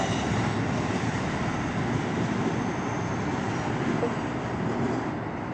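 Amtrak passenger cars rolling slowly past on the rails: a steady rumble and hiss of wheels on track that eases off a little near the end as the train moves away.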